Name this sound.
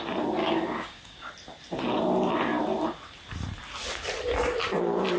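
cat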